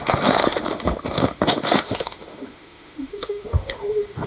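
Fleece pyjama fabric rubbing and crackling against a phone's microphone for about two seconds, then quieter scattered rustles.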